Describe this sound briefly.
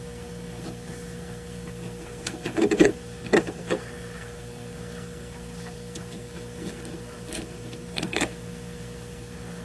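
Steel scriber tip scratching and clicking against the metal end of the die handle as it traces around the hex adapter: short scrapes in small clusters.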